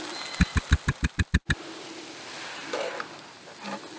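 A quick run of about eight thumps, speeding up slightly over about a second, about half a second in. Under it, the faint steady sizzle of a grilled cheese sandwich frying in a small pan over a solid-fuel Esbit stove.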